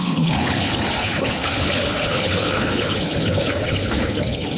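Soaking water poured from a pot of soaked pinto beans through a plastic colander into a kitchen sink, a steady rush of water.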